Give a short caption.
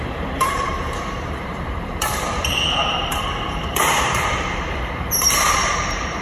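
Badminton rackets striking a shuttlecock in a rally.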